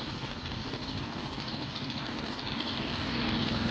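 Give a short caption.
Motorcycle engine running at cruising speed with heavy wind rush across the bike-mounted microphone.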